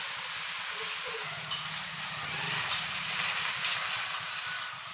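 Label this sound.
motorcycle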